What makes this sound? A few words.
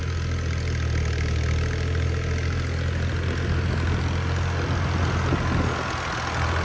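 tractor engine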